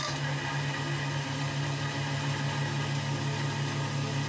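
Small CNC lathe spindle running with the chuck turning while a turning insert cuts down the shank of a milling cutter, throwing long unbroken blue chips. A steady machine hum, with one sharp click just after the start.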